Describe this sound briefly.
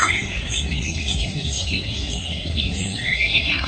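A frog croaking.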